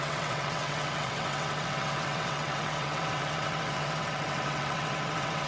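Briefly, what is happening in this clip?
Ford 5610 tractor's four-cylinder diesel engine running steadily at constant speed.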